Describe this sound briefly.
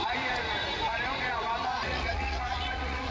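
Busy street ambience: people talking over the steady noise of traffic.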